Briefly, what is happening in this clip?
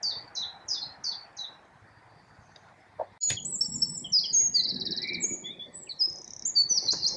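Small songbirds singing: a mix of high chirps and quick, rapid trills.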